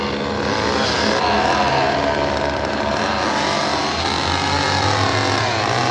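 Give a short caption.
Chainsaw engine running and revving, its pitch rising and falling.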